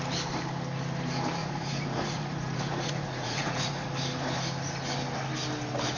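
A steady low engine drone runs throughout, shifting pitch slightly about five seconds in. Over it come small irregular splashes of water as a small aluminium dinghy is rocked by hand.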